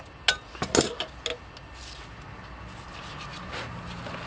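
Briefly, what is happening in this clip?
Gloved hands working the brake shoes and their hardware on a Ford Ranger's rear drum-brake backing plate, making irregular light clicks and knocks.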